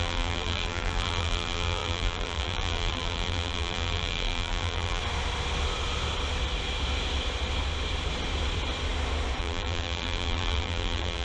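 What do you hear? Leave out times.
Sport motorcycle cruising at a steady speed: heavy wind rush buffeting the mounted microphone, with the engine running underneath at a steady pitch that slowly drifts.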